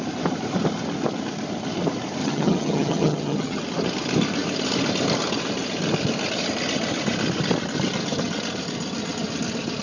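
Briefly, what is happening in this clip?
Vought F4U Corsair's Pratt & Whitney R-2800 radial engine running steadily at low taxi power as the fighter taxis away, its tone slowly shifting as the distance grows.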